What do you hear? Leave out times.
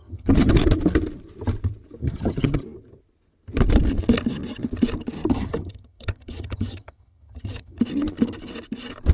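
Wings flapping and birds scuffling against the walls and nesting material of a wooden barn owl nest box, close to the microphone, as a barn owl strikes at pigeons.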